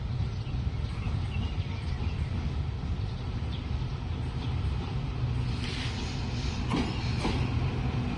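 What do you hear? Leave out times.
Taiwan Railways EMU900 electric multiple unit pulling into a station. Its rumble grows as it nears.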